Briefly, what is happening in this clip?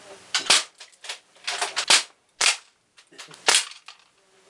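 Hammerli 850 Magnum CO2 air rifles firing.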